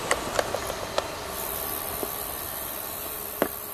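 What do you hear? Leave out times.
Forest ambience: a steady high-pitched hiss like insects.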